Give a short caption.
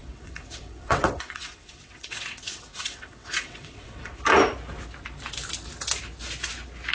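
A plastic cake-decorating bag crinkles as it is squeezed to pipe cream into small containers. A few sharp knocks come from the containers being set down on the countertop.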